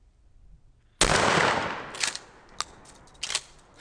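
A single 12-gauge shotgun blast about a second in, ringing away over most of a second. A few sharp clicks and knocks follow.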